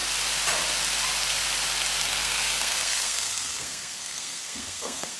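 Tenderloin steak pieces and melting butter sizzling on a hot flat griddle, a steady hiss that fades about four seconds in. A few faint soft knocks follow near the end.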